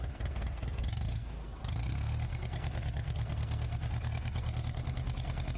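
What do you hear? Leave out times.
Ostrówek K-162 backhoe loader's diesel engine running, its speed rising and falling several times, on the machine's first run after a full rebuild.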